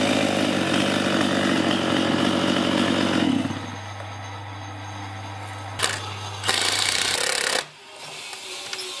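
Two-stroke chainsaw running loudly just after finishing a cut through a log, then dropping about three and a half seconds in to a much quieter, steady low engine note. Near the end a sharp click and a brief, loud rushing noise.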